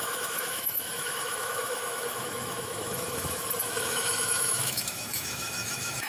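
Drill press boring holes in the flange of a tractor brake drum: the bit cutting metal with a steady high squeal over the running hum of the machine, with a couple of brief knocks.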